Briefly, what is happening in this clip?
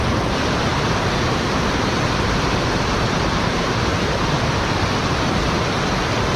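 Shallow rocky stream rushing steadily over rapids, a constant even roar of running water.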